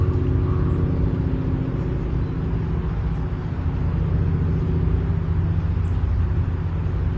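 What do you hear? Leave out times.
Steady low rumble of distant city road traffic, with a few faint, very short high bird chips now and then.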